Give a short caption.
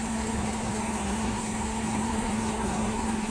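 Steady mechanical hum with a constant low drone, as of a motor running without change.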